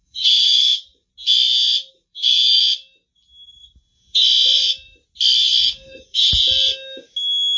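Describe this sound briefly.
System Sensor fire alarm horns sounding the temporal-three evacuation pattern.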